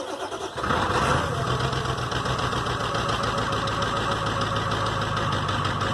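Ford pickup's diesel V8 cold-starting at about 15 °F: the starter cranks for about a second, then the engine catches and settles into a steady idle.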